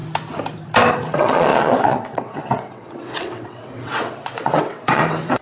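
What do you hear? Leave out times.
Glass tumblers of coloured water handled on a wooden table: a few sharp knocks as they are set down, with longer scraping and rubbing sounds between.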